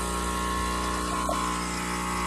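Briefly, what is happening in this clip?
A few clicks and knocks as the capsule holder is fitted into a Dolce Gusto capsule coffee machine.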